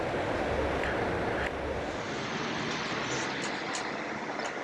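Outdoor city ambience: a steady wash of distant traffic noise, with a low rumble that drops away about one and a half seconds in and a few faint ticks later on.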